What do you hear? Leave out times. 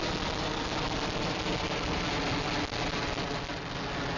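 Falcon 9 first stage's nine Merlin 1D engines rumbling and crackling as the rocket climbs after liftoff. The sound grows steadily fainter and duller as the rocket gains distance.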